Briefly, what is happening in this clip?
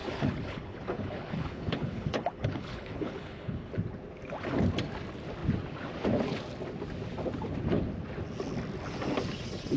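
Choppy waves slapping irregularly against the hull of a bass boat, with wind buffeting the microphone.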